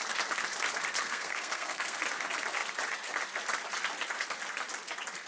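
A seated audience applauding in a hall: dense clapping that dies away near the end.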